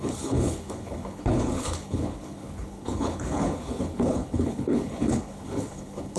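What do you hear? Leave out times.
Plastic clicks and knocks of a Beko front-loading washer-dryer being loaded: the door pushed shut, the detergent drawer pulled out, and a tub of detergent pods handled.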